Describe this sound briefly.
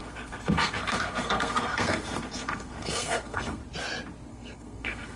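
Labrador panting, with scattered short taps and knocks on a wooden floor.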